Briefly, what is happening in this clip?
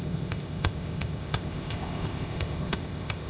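Diesel school bus engine idling, heard through the windshield of a car behind it.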